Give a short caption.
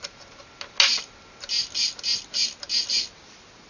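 Two small hobby RC servos whirring in quick short bursts as the transmitter's momentary switches swing them back and forth.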